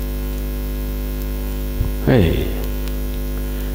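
Steady electrical mains hum: a low, even buzz with a stack of evenly spaced overtones, heard between a man's words. About two seconds in, a man gives a short exclamation, "Hey."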